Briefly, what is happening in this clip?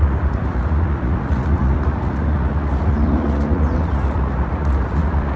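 Outdoor ambience: a steady low rumble with a few scattered faint clicks and taps.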